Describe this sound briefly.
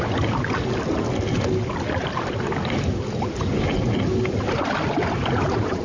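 Water splashing and dripping around a paddled river boat.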